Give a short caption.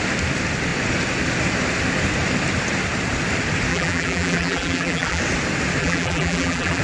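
Steady rushing of a river flowing over rocks and rapids.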